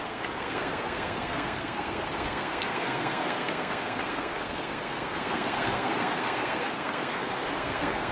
Boddam, Dunrossness, south Shetland - Oystercatchers and Terns (I think?)
After visiting the Croft House Museum, I was so struck to see sheep grazing right beside the sea that I wanted to document the maritime sonic texture of the situation. Seabirds are a huge feature of the soundscape in Shetland, and I think in this recording, what you can hear are Terns and Oystercatchers. Recorded with Audio Technica BP4029 and FOSTEX FR-2LE.